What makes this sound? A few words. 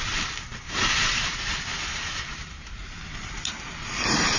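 firework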